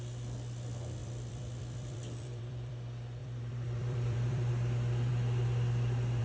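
Mr. Heater Big Maxx MHU50 gas unit heater running during a call for heat, its blower giving a steady low hum. The hum grows louder about three and a half seconds in.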